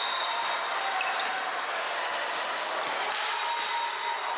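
Youth basketball game in a gym: a basketball bouncing on the court over a steady din of voices from players and spectators.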